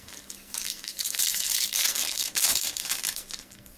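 Wrapper of a Bowman's Best baseball card pack torn open and crinkled by hand: a run of crackling that starts about a second in and is loudest near the end.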